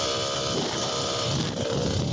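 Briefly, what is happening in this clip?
Kawasaki KMX125's two-stroke single-cylinder engine running as the motorcycle is ridden, its revs rising and falling, over a steady hiss.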